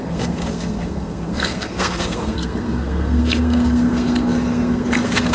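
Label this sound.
handling noise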